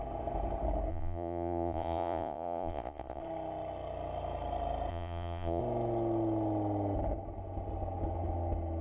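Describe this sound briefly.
Audi RS3's turbocharged five-cylinder through an open-valve exhaust, rising and falling with revs under driving.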